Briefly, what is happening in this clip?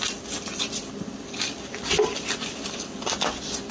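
Bamboo leaf wrapping of a zongzi being untied and peeled open by hand. Scattered small clicks and rustles come first.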